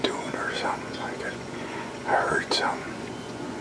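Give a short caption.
A man whispering a few words in two short stretches.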